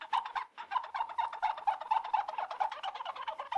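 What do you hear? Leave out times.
Fingers rubbing quickly back and forth over teeth.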